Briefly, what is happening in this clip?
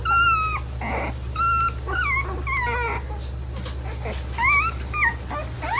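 Very young puppies whimpering and squeaking in their sleep: a string of short, high whines that bend in pitch.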